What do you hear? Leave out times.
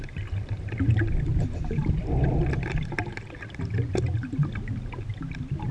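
Underwater sound of a scuba diver's breathing.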